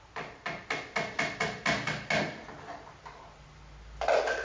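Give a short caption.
Liquid glugging through a plastic funnel into a plastic bottle.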